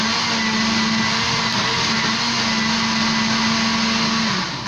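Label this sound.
blender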